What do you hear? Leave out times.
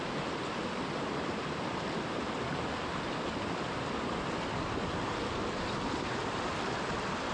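Small creek running over rocks in a shallow riffle: a steady rush of flowing water.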